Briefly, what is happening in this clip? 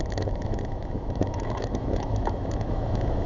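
City traffic heard from a moving bicycle: car engines running and road noise, with crackling wind buffet on the microphone.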